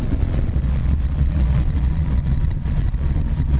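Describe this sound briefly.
Onboard sound of a motorcycle being ridden: steady wind buffeting on the microphone over the engine, whose pitch rises and falls gently with the throttle.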